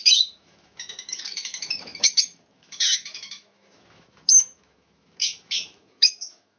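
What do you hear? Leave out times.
Peach-faced lovebirds calling.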